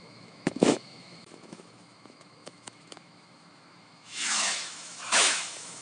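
Fireworks going off: a couple of sharp bangs about a second in, then two launches about four and five seconds in, each a whoosh falling in pitch, as two shells streak up into the sky, and a few sharp cracks near the end.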